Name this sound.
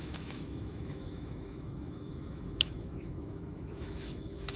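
ambient noise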